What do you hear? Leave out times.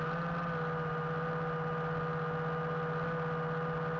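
RC submarine's electric drive motor running with a steady whine.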